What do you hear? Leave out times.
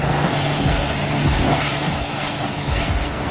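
Aimex D7 1800 W electric pressure washer spraying a high-pressure jet of water onto the underside of a motorcycle: a steady hiss of spray with a steady low hum beneath it.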